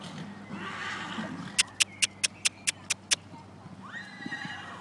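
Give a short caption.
A horse whinnying.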